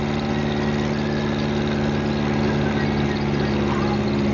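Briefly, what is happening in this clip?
The engine of a custom VW Super Beetle rat rod drones steadily under way, heard from inside the car over road noise. Its pitch holds for long stretches.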